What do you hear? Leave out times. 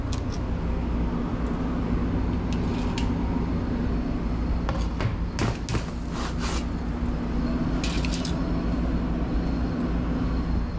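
Steady low hum of kitchen machinery, with scattered clicks, taps and scrapes from pizza boxes being handled and a pizza being slid into a box.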